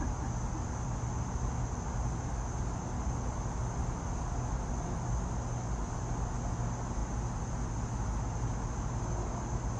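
Outdoor insect chorus, such as crickets, making a steady high-pitched drone that does not change, over a faint low background rumble.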